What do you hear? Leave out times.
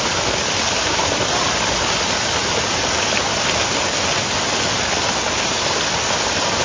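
Steady, even water noise, a continuous hiss with no breaks or distinct drops.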